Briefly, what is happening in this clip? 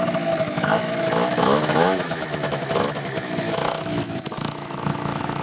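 Two-stroke scooter engine with a Malossi 70cc cast-iron cylinder kit and a Stage6 Pro Replica expansion pipe.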